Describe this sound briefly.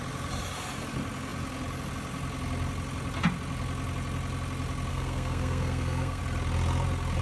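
Steady idling rumble of a heavy engine, the sound that goes with a toy backhoe loader at work.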